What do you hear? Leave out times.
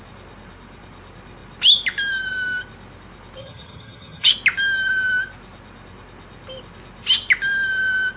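Cockatiel calling: four whistled calls, each a quick upward sweep dropping onto a held whistle note.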